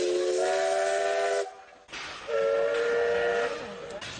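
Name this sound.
steam whistle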